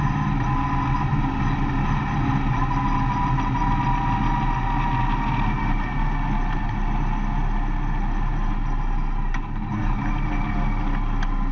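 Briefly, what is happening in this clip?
Mercedes-Benz Vito van on the move, its engine running steadily under a constant low rumble.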